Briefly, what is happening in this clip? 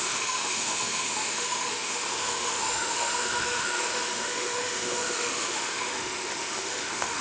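Crane Plumbing toilet refilling just after a flush: a steady hiss of running water that slowly fades.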